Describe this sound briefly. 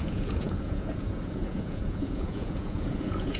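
Steady wind rumbling on the microphone over a small boat on rippled water.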